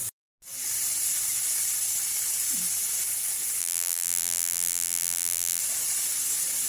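Steady high-pitched hiss of outdoor background noise, with the sound cutting out completely for a moment just under half a second in.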